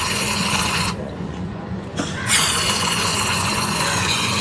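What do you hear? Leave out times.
Aerosol cleaner spray can hissing through its red extension straw into a car's throttle body, in three long sprays, the last one shorter: the throttle body being cleaned during a tune-up.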